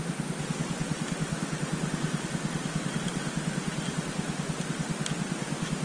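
A small engine running steadily in the background, a low pulsing hum. A few faint ticks come about three and a half and five and a half seconds in.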